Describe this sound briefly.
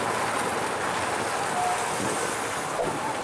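Steady, even rushing road noise from a vehicle riding along a rough dirt road: wind and tyre noise over a running engine.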